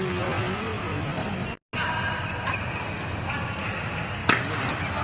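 Badminton rackets hitting a shuttlecock during a doubles rally: a few sharp, short hits, the loudest about four seconds in, over the steady noise of a large sports hall with voices in the background. The sound cuts out completely for a moment about one and a half seconds in.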